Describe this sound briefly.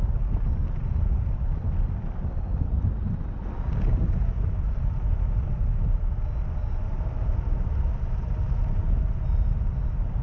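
Airflow of a hang glider in flight buffeting the microphone of a wing-mounted camera: a steady, heavy low rumble of wind noise, with faint wavering tones above it.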